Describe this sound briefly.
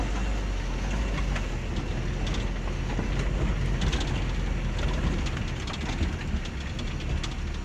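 Mitsubishi L300 pickup, laden with timber, running steadily as it drives slowly over a rough dirt track, heard from inside the cab: a constant low engine hum and road rumble with scattered knocks and rattles.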